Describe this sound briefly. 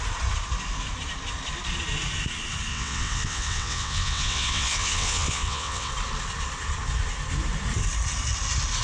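Battery-powered Plarail toy trains running on plastic track: a steady whirring of the small motors and gears.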